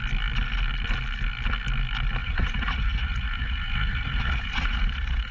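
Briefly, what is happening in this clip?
Downhill mountain bike running down a rough dirt trail, heard through action-camera microphones: a constant heavy rumble of wind and ground noise with frequent knocks and rattles from the bike over bumps.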